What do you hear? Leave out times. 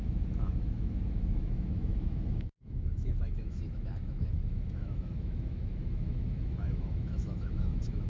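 Steady low road and tyre rumble inside the cabin of a Tesla Cybertruck cruising at highway speed, with no engine note from the electric drive.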